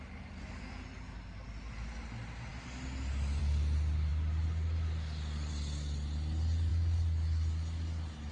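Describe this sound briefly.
Heavy fire-truck diesel engines running as the Scania hazmat truck drives away.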